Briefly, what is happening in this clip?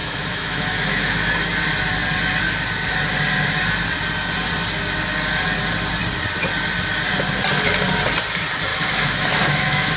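Hydraulic demolition excavator's diesel engine running steadily, its note swelling under load several times as the arm works at the concrete frame.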